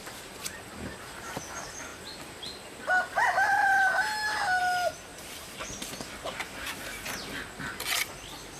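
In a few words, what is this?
rooster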